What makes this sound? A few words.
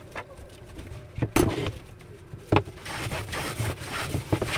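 palm sander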